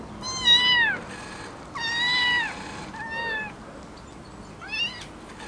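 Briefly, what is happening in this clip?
Young kittens mewing.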